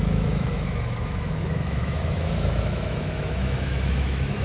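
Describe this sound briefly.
Low, steady rumble of city traffic, with no distinct bird calls standing out.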